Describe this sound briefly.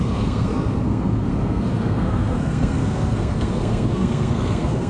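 Steady rumble of a car driving along a city road, its engine mixed with tyre and wind noise.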